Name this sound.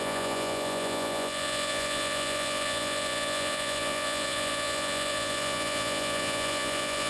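electric motor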